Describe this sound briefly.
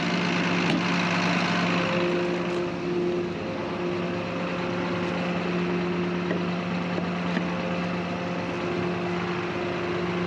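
Tractor engine running steadily at a constant speed.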